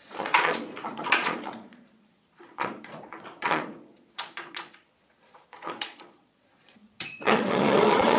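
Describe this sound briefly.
Metal clunks and clicks, on and off, as the lathe's gearbox selector knobs are turned and set.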